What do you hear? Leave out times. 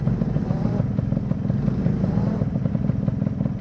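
Motorcycle engine idling close by with a steady, rapid thump.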